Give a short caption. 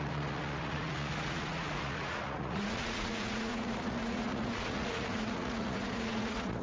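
Onboard sound from a camera riding on a foam RC glider in flight: loud wind rush over the microphone, with the steady hum of the model's motor.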